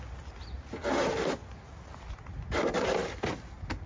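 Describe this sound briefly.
Snow shovel scraping across patio pavers as it pushes snow, four strokes.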